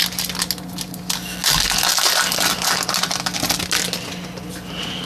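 Plastic wrapper of a hockey card pack being torn open and crinkled by hand. There is a louder rustle about one and a half seconds in, and it fades out near the end.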